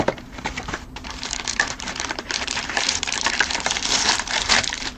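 Wrapped trading-card packs crinkling and rustling as they are lifted out of a cardboard hobby box, with small clicks of the packs against the cardboard. The handling is busier from about two and a half seconds in, with one sharper tick a little before that.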